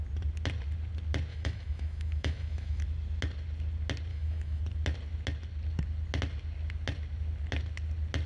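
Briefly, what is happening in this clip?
A consumer firework cake (multi-shot battery) fires shot after shot.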